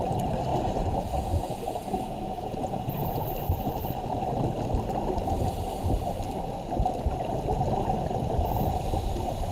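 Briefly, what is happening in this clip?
Scuba diver breathing through a regulator underwater.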